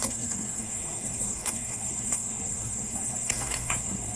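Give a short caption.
A steady high-pitched insect drone from the marsh.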